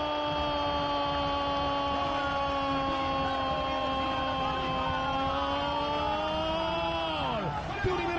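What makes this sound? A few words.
commentator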